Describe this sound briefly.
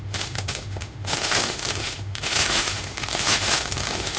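Small plastic bags of diamond-painting drills crinkling and rustling as they are handled and turned over, in irregular bursts, over a faint steady low hum.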